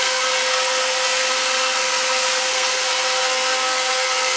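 A steady, even hiss with a constant mid-pitched hum tone over it, unchanging throughout.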